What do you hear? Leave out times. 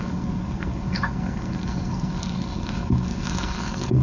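Boiled beef tongue being skinned by hand: soft, wet squishing and peeling as the skin is pulled away from the meat. There are about six short, soft thumps as the tongue shifts in the clay dish.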